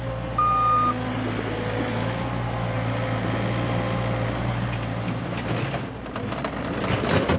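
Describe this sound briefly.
John Deere 317G compact track loader's diesel engine running under load.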